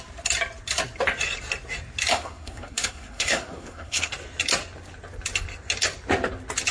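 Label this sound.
clicks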